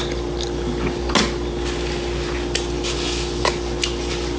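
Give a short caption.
Close-up chewing and mouth sounds of a person eating, with a handful of short sharp clicks.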